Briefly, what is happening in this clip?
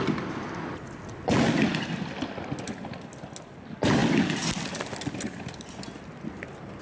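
Fireworks going off.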